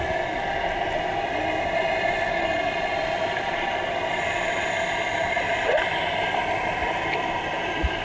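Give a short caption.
Muffled underwater sound of a swimming pool heard through a submerged action camera.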